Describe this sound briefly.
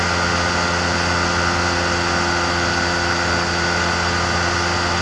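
Amphibious flex-wing microlight trike's pusher engine and propeller running steadily at a constant cruise setting in flight, a loud, even drone that does not change.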